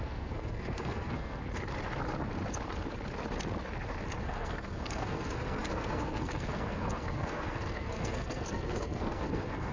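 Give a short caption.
Mountain bike being ridden down a rough trail: a loud, steady wind rumble on the camera's microphone, with many short clicks and rattles from the bike and tyres over the ground.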